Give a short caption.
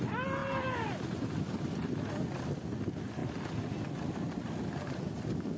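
Steady wind rumble on the microphone while moving fast behind a bullock cart pulled by two bulls along a dirt track.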